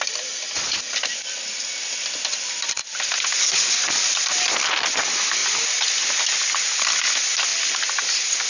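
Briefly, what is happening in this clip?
Light clicks, taps and small metallic clatter from hands-on assembly with screws and boards, with a faint, wavering whir of a Ryobi One+ cordless drill/driver driving screws. The sound changes abruptly a few times.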